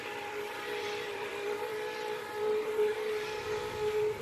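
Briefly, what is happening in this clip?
Handheld immersion (stick) blender motor running steadily in a stainless steel pot of soap batter, mixing oils and lye solution toward trace.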